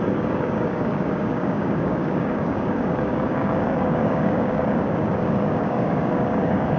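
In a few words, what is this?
paramotor engine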